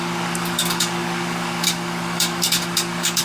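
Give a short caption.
Microwave oven running with a steady mains hum while a vacuum tube inside arcs.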